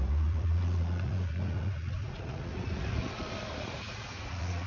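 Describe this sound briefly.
Heavy diesel engines of farm machinery, a wheel loader and a tractor, running close by. The deep engine note shifts up and down a few times as the machines work.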